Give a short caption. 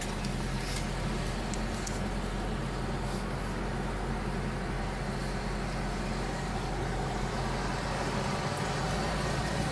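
Car engine and tyre noise heard from inside the cabin while driving slowly, a steady low hum.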